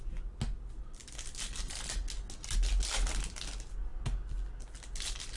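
Trading cards and foil card-pack wrappers being handled: crinkling and rustling, with two sharp taps, one shortly after the start and one about four seconds in.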